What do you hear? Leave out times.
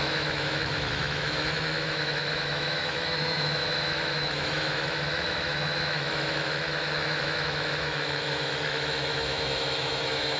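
Syma toy quadcopter's four small brushed motors and propellers buzzing in flight, heard up close through a camera mounted on the drone. It is a loud, steady whine of several tones that waver in pitch with throttle.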